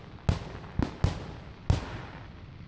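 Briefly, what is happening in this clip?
Aerial firework shells going off.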